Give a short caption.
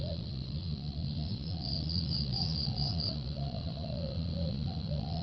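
Spotted doves cooing in short, repeated phrases, over a steady high insect trill.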